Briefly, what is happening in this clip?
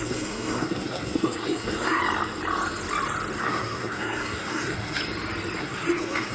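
Tropical forest ambience.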